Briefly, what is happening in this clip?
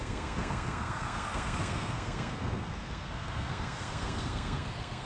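Steady low rumble of a car driving, with wind buffeting the microphone and road noise.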